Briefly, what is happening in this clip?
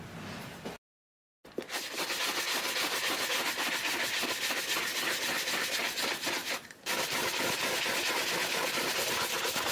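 A shoe brush swept rapidly back and forth over the shell cordovan leather of an Alden 990 shoe: a fast, steady scrubbing.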